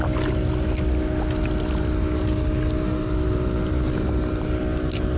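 Wind buffeting the microphone as a steady low rumble in strong wind and rain, over a faint steady hum. A few light clicks come from the spinning reel being handled.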